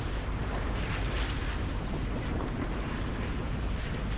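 Strong wind buffeting a GoPro's microphone, a steady low rumble, with the wash of water along a sailboat's hull under sail.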